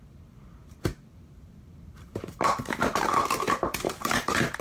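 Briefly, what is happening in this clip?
Hard plastic sport-stacking cups (Speed Stacks) clattering rapidly as they are upstacked and downstacked in timed 3-6-3 runs.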